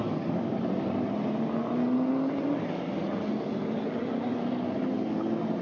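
Several historic touring race car engines running loudly as the cars pull away one after another in a line, their overlapping engine notes rising in pitch as each accelerates.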